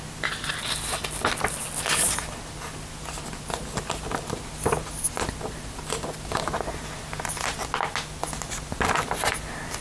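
A sheet of calcium-carbonate mineral paper being flexed, crumpled and pulled apart by hand: faint, scattered crackles and soft tearing sounds, with a few sharper clicks in the second half.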